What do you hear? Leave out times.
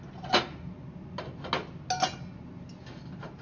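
Stainless-steel lids clinking and clanking as they are set onto stone rice pots on a multi-burner cooker.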